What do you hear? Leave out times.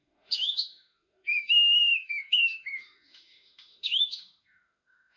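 Oriental magpie-robin (kacer) singing in aggressive fighting mode.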